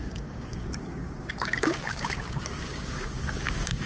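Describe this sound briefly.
Water splashing and sloshing as a hooked fish is drawn into a landing net, over a steady low wind rumble on the microphone.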